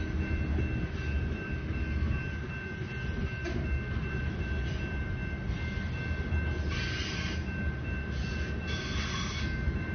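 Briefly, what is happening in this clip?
CN freight train cars rolling past on the rails: a steady heavy rumble with a thin steady whine above it and a few brief sharp noises along the way.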